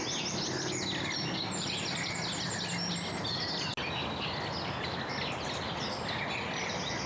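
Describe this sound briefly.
Eurasian reed warblers singing: a dense, continuous chattering of short repeated notes over a steady background hiss.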